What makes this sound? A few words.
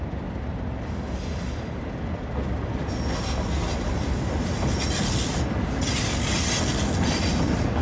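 diesel locomotive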